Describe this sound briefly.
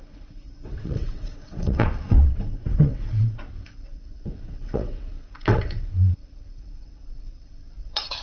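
Tableware being handled on a wooden tray: a series of knocks, thuds and clinks as dishes and a glass are set down.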